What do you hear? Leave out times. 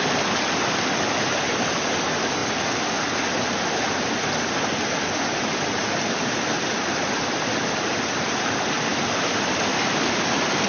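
Rain-fed floodwater in a normally dry rambla, rushing and cascading over rocks and boulders: a loud, steady rush of water.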